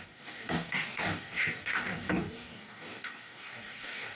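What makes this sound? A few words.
frying pan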